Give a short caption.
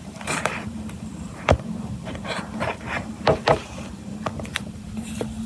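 Scattered small clicks and taps of objects being handled close to the microphone.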